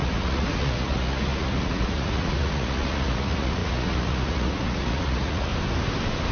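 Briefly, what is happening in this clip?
Fast mountain river rushing over boulders and rapids: loud, steady whitewater noise.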